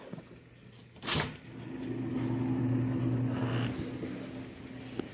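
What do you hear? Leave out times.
A couple of sharp knocks and a clack.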